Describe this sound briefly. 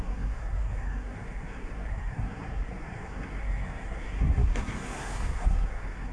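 Road noise inside a moving car's cabin: a steady low rumble of engine and tyres.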